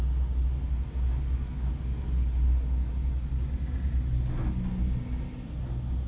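Steady low rumble inside a moving cable-car gondola as it travels along the line.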